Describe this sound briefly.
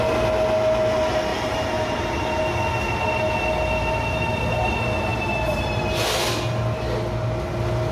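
CBTU Série 1000 electric multiple-unit train pulling into the station: its traction motors whine in falling tones as it brakes to a stop.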